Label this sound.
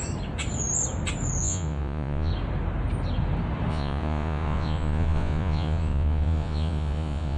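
bird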